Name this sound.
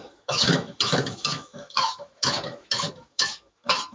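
wok stirring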